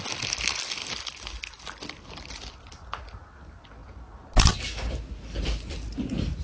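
Soft crinkling and rustling of a disposable plastic glove and takeout containers being handled, with one sharp, loud click a little before four and a half seconds in.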